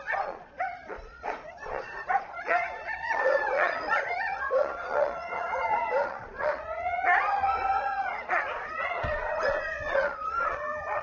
A pack of Alaskan Huskies barking and whimpering.
animal, bark, barking, canine, crying, dog, dogs, howl, pack, puppy, whimpering, whining, woof